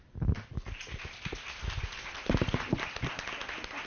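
A room of people applauding, with the clapping building into a dense round about a second in.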